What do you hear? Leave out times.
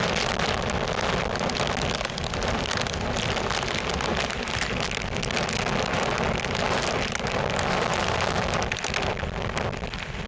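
Loud, unbroken hurricane storm noise.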